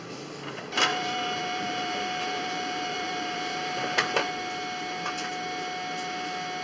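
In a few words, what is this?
electrical hum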